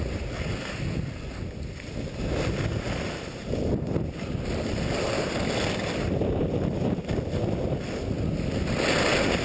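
Wind buffeting the microphone of a camera on a downhill skier, a steady low rumble, with the hiss of skis sliding over packed snow that grows brighter about eight and a half seconds in.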